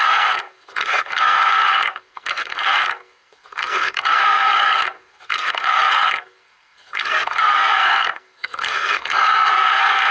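Telephone ringing in repeated bursts with short silent gaps between them. Near the end comes a louder burst of noise with steady high tones.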